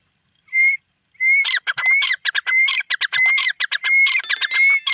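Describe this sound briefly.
Grey francolin calling loudly: a single note.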